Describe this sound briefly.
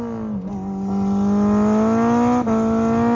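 Turbocharged Honda Integra (DB8) four-cylinder engine at full throttle on a hard pull.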